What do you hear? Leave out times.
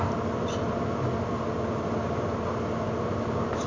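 A steady mechanical hum with a faint hiss, broken by a few faint ticks.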